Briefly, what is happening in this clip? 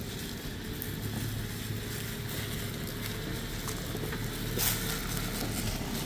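Off-road SUV engines idling and moving slowly on a dirt track, a steady low hum.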